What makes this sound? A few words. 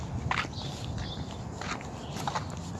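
footsteps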